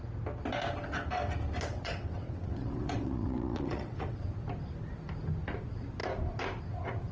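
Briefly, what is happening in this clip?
Light metallic clicks and clinks, scattered and irregular, as the front band is worked into place around the drum inside a 47RE automatic transmission case.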